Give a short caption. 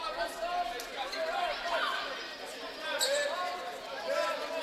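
Indoor basketball gym during a free throw: scattered voices from the crowd and benches echo in the hall.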